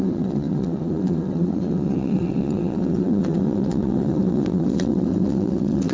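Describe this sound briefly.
Cabin noise of an Airbus A320-family jetliner on its takeoff roll: the engines run with a loud, steady low rush as the aircraft gathers speed along the runway.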